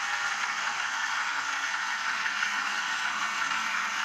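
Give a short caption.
Bowser Alco RS-3 model diesel locomotive's LokSound 5 sound decoder playing a diesel engine running steadily through the model's small speaker, thin and without deep bass, mixed with the whir and rattle of the model running along its track.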